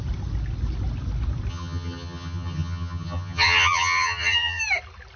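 Silver Sebright bantam rooster crowing once, a short high-pitched crow about three seconds in whose notes fall in pitch at the end. Before it there is a low, steady rumbling noise.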